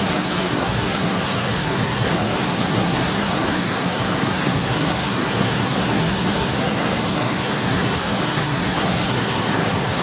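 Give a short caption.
A steady, loud rushing noise throughout.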